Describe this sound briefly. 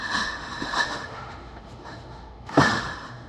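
Clear plastic sheeting crackling and rustling as it is handled, mixed with sharp knocks of cardboard beer cases.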